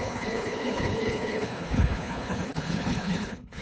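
Drill running under load, boring a hole through the top of a plastic portable fuel tank with a hole-cutting bit: a steady motor whine over the rasp of the bit cutting plastic. The drill stops near the end.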